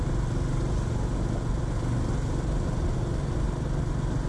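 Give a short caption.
Royal Enfield Classic 350's single-cylinder engine running steadily at an even cruising pace, with a constant rush of wind and road noise over it.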